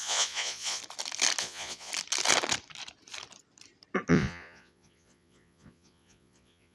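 Foil booster-pack wrapper being torn open and crinkled by hand, a dense crackle for about three seconds. A short puff of noise comes near the middle, then faint ticks and rustles as the trading cards are handled.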